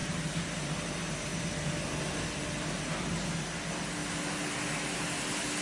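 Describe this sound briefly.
Stainless-steel rotary drum washer running: water hissing from the spray nozzles inside the turning perforated drum over a steady motor hum.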